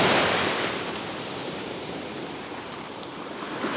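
Surf washing up on a sandy beach, a steady rush of water with no distinct tones. It is strongest at the start, fades through the middle and swells again near the end as the next wave comes in.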